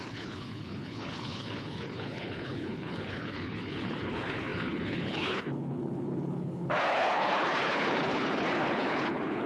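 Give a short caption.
Jet aircraft noise mixed with repeated bursts of rapid aircraft cannon fire, as in a strafing attack on an airfield.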